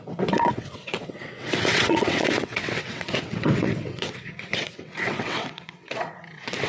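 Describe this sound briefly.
Hands picking through dry soil and potato vines, with irregular rustles and crunches and a few sharper knocks, some with a short metallic ring, as small potatoes are dropped into a steel bowl.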